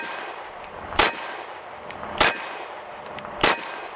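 Four shots from a Springfield Armory Hellcat RDP 9mm micro pistol firing through its self-indexing muzzle compensator, evenly paced about a second and a quarter apart, each with a short echoing tail.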